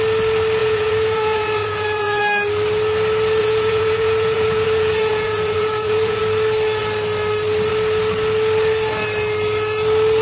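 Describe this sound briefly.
Router in a router table running at high speed, a steady high whine with several stretches of extra cutting noise as a pine board is fed past the bit.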